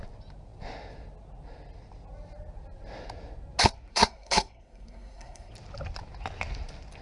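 Three loud, sharp shots from an airsoft rifle fired from the shoulder, about a third of a second apart, a little before halfway through. Two short breathy puffs of the player's breathing come before them, and a few fainter clicks follow.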